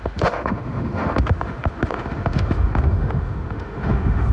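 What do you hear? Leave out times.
Storm wind buffeting the microphone over rough, churning water around the boats.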